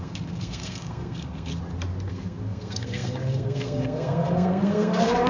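A low droning tone that climbs slowly and steadily in pitch over several seconds, growing louder toward the end.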